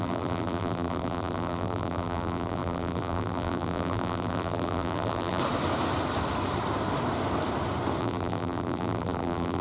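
Sea washing and surf with the low, steady hum of a painted wooden fishing boat's engine as the boat motors past; a light tap about halfway through.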